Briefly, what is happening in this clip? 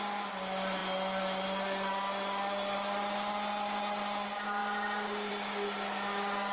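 DeWalt random orbital sander running steadily against a rusty steel truck frame, a constant motor whine. It is sanding the old frame down to bare metal ahead of rust treatment and repainting.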